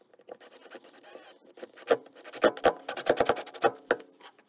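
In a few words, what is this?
brushing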